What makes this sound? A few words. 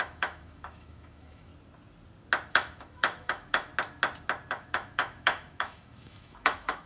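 cleaver chopping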